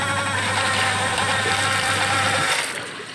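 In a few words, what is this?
RC bulldozer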